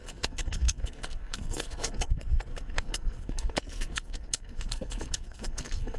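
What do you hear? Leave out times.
Close-miked eating: chewing and biting, with many sharp crunches and clicks in quick, uneven succession.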